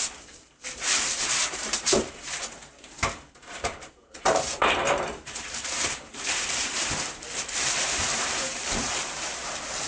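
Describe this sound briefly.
Unpacking noises: a foam packing insert scraping out of a cardboard box, with a few sharp knocks.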